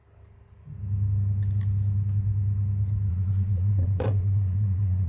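A steady low electrical-sounding hum that starts abruptly about half a second in and holds at an even pitch, with one sharp click near the middle.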